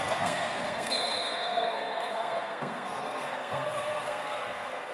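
Basketball game sounds echoing in a large sports hall: the ball bouncing on the hardwood court amid the chatter of spectators, with a brief high squeak about a second in.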